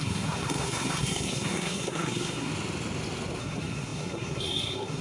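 Steady low rumble of motorcycle engines running at cruising speed alongside a group of bicycles, with a few faint short beeps about half a second in and a faint high ring near the end.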